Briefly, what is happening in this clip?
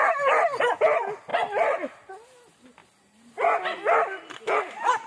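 Several hunting dogs barking in quick, overlapping calls, in two spells.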